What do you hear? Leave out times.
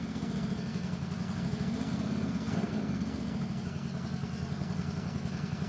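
Honda CX650E's liquid-cooled V-twin engine running on its first start after the rebuild, its speed wavering a little.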